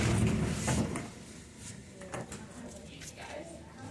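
Otis elevator doors sliding shut: a loud rush of door noise in the first second that fades to a faint background with a few light clicks.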